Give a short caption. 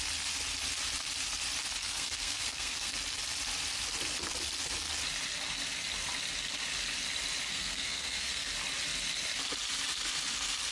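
Papaya cubes sizzling as they stir-fry in a nonstick pan, with wooden chopsticks turning them and now and then clicking against the pan.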